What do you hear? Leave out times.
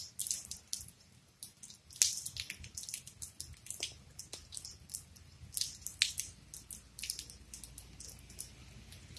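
Rainwater dripping close by in light rain.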